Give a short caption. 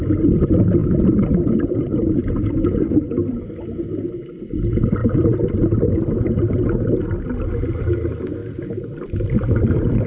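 Scuba diver breathing through a regulator underwater: a loud, low rumble of exhaled bubbles, broken by brief lulls a few times.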